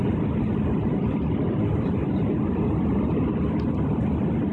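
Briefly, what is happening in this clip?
Airliner cabin noise during the climb after takeoff: the jet engines and rushing air make a steady, even low rumble that does not change.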